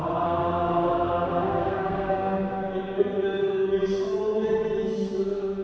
Sainte-Geneviève Church, Bordeaux, France - Catholic Christmas mass
Very end of a catholic mass for Christmas.
[Tech.info]
Recorder : Tascam DR 40
Microphone : internal (stereo)
Edited on : REAPER 4.54